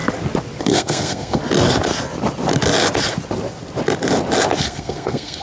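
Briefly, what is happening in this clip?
Kitchen knife chopping onion on a plastic cutting board, sharp taps at an uneven pace.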